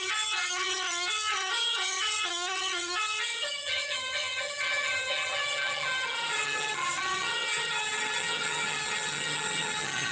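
Tour bus's 'basuri' telolet horn playing a fast tune of short notes that jump up and down in pitch, growing softer in the second half.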